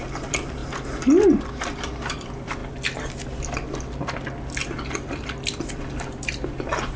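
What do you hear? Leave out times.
Close-up eating sounds: a person chewing and slurping chewy rice-cake tteokbokki with melted cheese, with scattered light clicks of chopsticks against the dishes.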